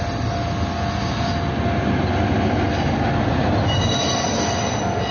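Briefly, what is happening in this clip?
Echigo Tokimeki Railway Setsugekka resort diesel railcar set creeping along during a shunting move, its engine and running rumble growing as it draws near.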